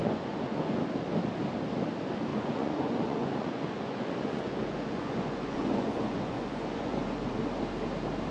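Steady wind rush over the microphone of a camera on a moving motorcycle.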